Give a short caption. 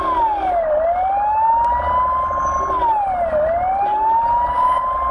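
Ambulance siren in wail mode, heard from inside the vehicle.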